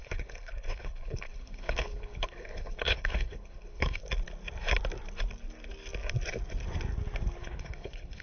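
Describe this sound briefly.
Underwater sound heard through a camera housing: a low rumble of moving water with many scattered sharp clicks and crackles.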